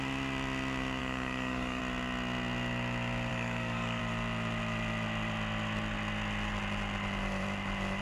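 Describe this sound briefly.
Onboard sound of a Honda MC22 (CBR250RR) racing motorcycle's four-cylinder engine running hard, its pitch falling slowly as the bike eases off.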